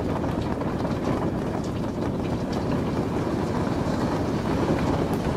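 Steady rain with a low rumble underneath and faint scattered drop ticks.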